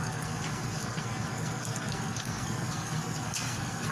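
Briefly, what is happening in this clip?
Breaded chicken lollipops deep-frying in hot oil: a steady bubbling sizzle with scattered small pops, over a steady low hum.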